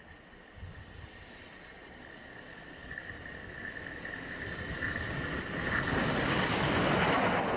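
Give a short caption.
The Flying Scotsman, a three-cylinder LNER A3 steam locomotive, passing with its train.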